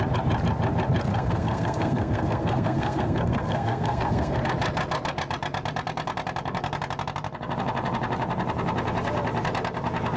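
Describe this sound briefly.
A motorboat's engine running steadily under way, heard close on board as a fast, even, pulsing beat.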